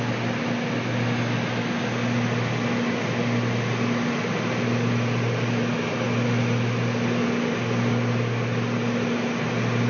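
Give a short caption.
Piper Seneca III's twin turbocharged Continental six-cylinder engines and propellers heard from inside the cockpit in cruise flight.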